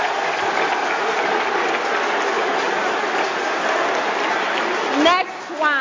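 Studio audience cheering and applauding loudly for a correct answer, with two short rising shouts near the end.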